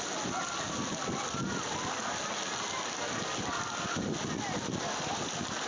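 Steady rushing and splashing of water on a water park lazy river, with faint children's voices calling over it.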